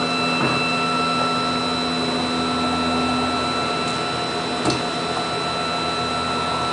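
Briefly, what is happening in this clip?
3D printer carrying a diode laser engraving head, running steadily as it rasters back and forth across the plywood: a steady hum of the stepper motors and cooling fan.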